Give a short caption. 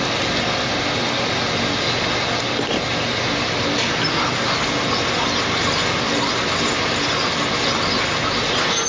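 Honing machine running steadily as the new bushing in an MGB rocker arm is honed out to size on its oiled, spinning mandrel, with a few light clicks as the arm is worked along the mandrel.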